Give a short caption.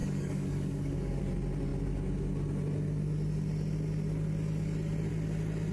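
Pushback tug's engine running steadily as it drives across the apron, heard from inside the cab, with a steady low hum.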